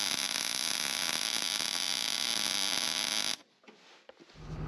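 Electric welding arc running in a steady buzzing hiss as a cracked excavator bucket is welded back together, cutting off suddenly about three and a half seconds in.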